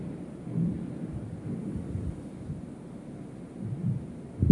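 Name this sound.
background noise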